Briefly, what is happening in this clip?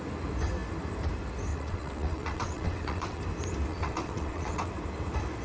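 Passenger train coaches rolling past, wheels clicking over rail joints in a quick, uneven run of clicks over a steady low rumble.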